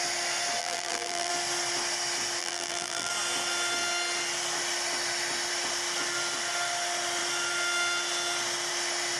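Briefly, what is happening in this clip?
CNC router spindle cutting a relief carving into a wooden panel: a steady high whine over the hiss of the cutter in the wood.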